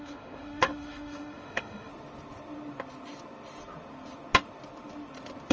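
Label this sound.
Rubik's cube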